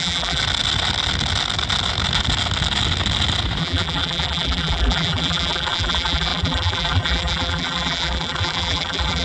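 Steady rushing noise of wind on the microphone and surf on the beach, with a constant hiss and a low rumble.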